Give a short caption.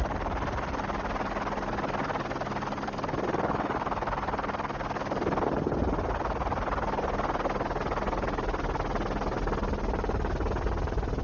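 Helicopter engine and rotor noise: a steady drone with a heavy low rumble that swells and eases a few times.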